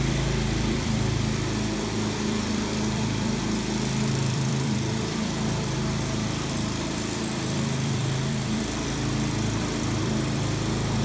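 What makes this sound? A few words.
lawn mower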